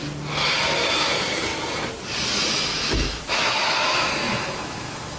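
A person breathing faintly in long, even breaths, about four of them, during slow exercise movement. There is a soft thump about three seconds in.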